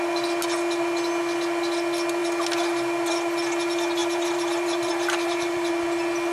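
A small electric motor running steadily with a rushing hiss of air, a fan-driven tool switched on just before, with faint clicks and rubbing of wire being handled.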